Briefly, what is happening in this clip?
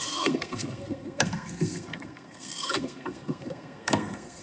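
Hand-cranked paper cutting machine running: its chain, sprockets and Geneva wheel mechanism rattle and clank steadily.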